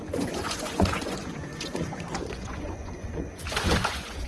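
Water splashing and slapping around a small fishing boat, with irregular knocks and clicks and a louder burst of splashing about four seconds in.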